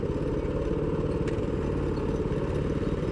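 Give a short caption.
Mini bike's small engine running under throttle on a dirt trail, its pitch stepping up and down as the rider opens and eases off the throttle.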